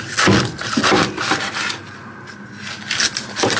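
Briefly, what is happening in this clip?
Kitchen clatter: dishes, pots and utensils being handled with many separate knocks, over a faint steady high hum.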